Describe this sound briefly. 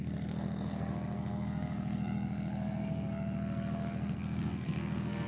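Piston engine and propeller of a Katana aerobatic plane running continuously in flight overhead.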